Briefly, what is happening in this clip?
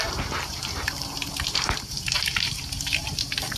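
Water draining and dripping from a fishing boat.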